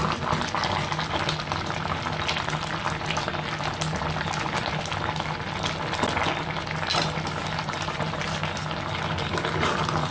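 Thick mixed-fruit jam boiling vigorously in a clay pot, with thick bubbles popping and plopping continuously. A wooden spatula stirs and scrapes through it at the start and near the end, with one sharper knock against the pot shortly before the end.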